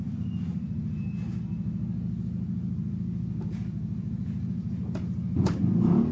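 An engine running steadily at idle, a low, even rumble with a fast pulse, which grows louder about six seconds in. A couple of sharp clicks come shortly before that.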